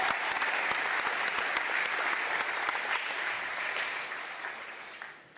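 Audience applauding, many hands clapping; the applause dies away near the end.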